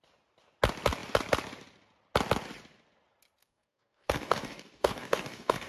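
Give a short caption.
Pistol shots fired in fast strings of two to four.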